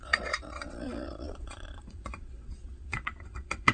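A small clear plastic jar and its lid being handled, with light clicks and a soft rubbing sound early on. Near the end comes a quick run of sharp plastic taps and clicks.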